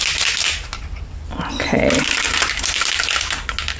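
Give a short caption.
A Dylusions shimmer spray bottle being shaken hard, the mixing ball inside rattling rapidly.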